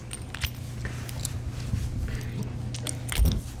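Light metal clicks and clinks from a leash clip being fumbled onto a dog's collar ring. A dull thump about three and a half seconds in.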